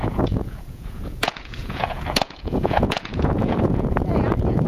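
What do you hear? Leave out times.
Semi-automatic pistol shots.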